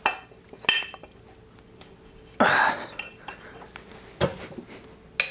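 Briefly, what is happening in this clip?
Heavy steel auto parts clinking and knocking as a broken CV axle shaft and the damaged four-wheel-drive bearing housing are handled and fitted together: several separate knocks.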